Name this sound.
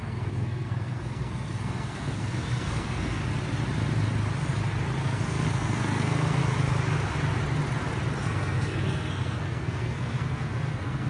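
traffic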